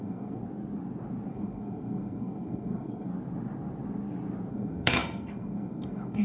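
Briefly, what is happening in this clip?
Steady low background hum.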